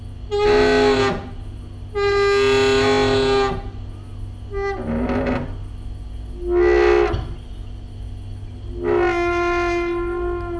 Mladinska, Maribor, Slovenia - late night creaky lullaby for cricket/24
just like doors were not really in the mood ... but cricket did not mind
29 August